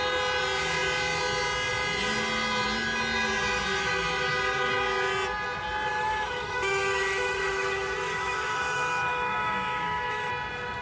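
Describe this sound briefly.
Many car horns honking together in long, overlapping blasts at several different pitches, sounding continuously in celebration, with voices shouting underneath.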